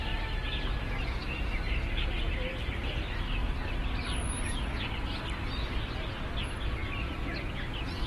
雲林縣水林鄉蕃薯村 - Environmental sounds
small Town, Broadcast Sound, Birds singing, Pumping motor sound, The sound of firecrackers, Binaural recordings, Zoom H4n+ Soundman OKM II
1 February 2014, 07:56